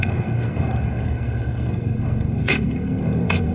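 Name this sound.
spoon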